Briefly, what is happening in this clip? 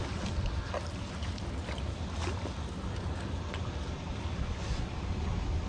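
Wind rumbling on the microphone, with a few scattered short clicks.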